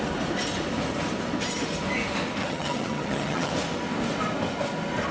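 Container freight train's flat wagons rolling past close by: a steady, loud rumble of wheels on rail with scattered clicks.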